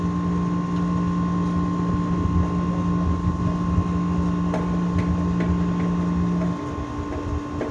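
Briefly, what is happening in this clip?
Steady electric machine hum made of several fixed tones.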